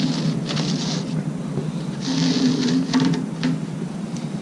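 Old rubber weatherstrip being pulled out of a Datsun 280Z door frame's channel by hand: a few short bursts of rustling and scraping, with scattered small clicks.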